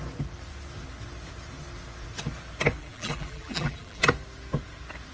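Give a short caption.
Shrimp frying with a steady sizzle in a pan.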